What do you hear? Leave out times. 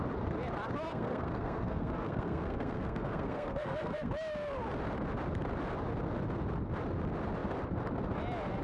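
Loud, steady wind noise on the microphone of a bicycle-mounted camera during a fast downhill ride.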